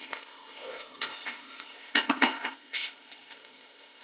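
A few light clicks and knocks of a kitchen utensil against a bowl of shredded potatoes, clustered together with the loudest about two and a half seconds in.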